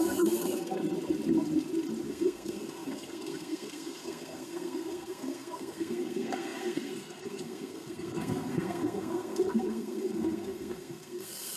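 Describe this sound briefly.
Scuba diver breathing through a regulator underwater.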